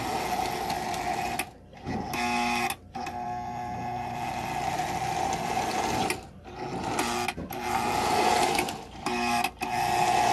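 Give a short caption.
Lionel 8056 Fairbanks Morse Trainmaster's two electric motors and gears running on the test track, a steady whirring hum broken by several short stops. Freshly cleaned, oiled and greased, the locomotive is running nice and smooth.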